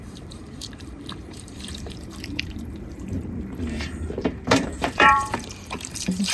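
Water poured from a kettle splashing over a raw lamb carcass on a metal tray as it is rinsed by hand, mostly in the second half. About four and a half seconds in comes a sharp knock that rings briefly, the loudest sound.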